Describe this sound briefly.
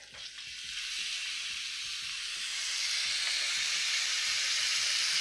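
New York strip steaks sizzling on a hot ridged griddle pan as they sear.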